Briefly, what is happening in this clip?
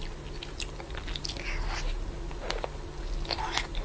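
Close-miked eating sounds: biting into and chewing a chocolate mochi (glutinous rice ball), with wet, sticky mouth sounds and many small clicks over a steady low hum.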